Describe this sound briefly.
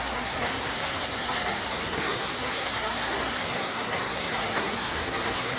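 Steady, even hiss of falling water, like rain.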